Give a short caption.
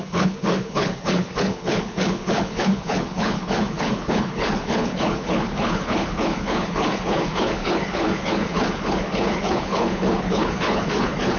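Steam locomotive working under steam.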